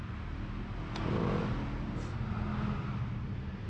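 A motor vehicle engine running nearby: a steady low hum that grows a little louder in the middle and then eases off.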